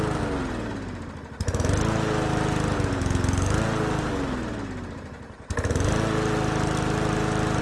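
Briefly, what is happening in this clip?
Small push-mower engine running on starting fluid, surging.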